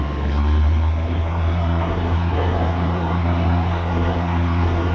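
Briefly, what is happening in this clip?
Diesel-hauled commuter train heard from inside an open-windowed coach.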